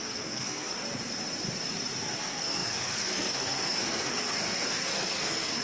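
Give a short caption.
Thousands of plastic dominoes toppling in chains, a continuous dense clattering rush.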